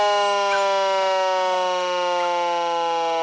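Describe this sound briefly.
Hand-cranked air-raid siren wailing.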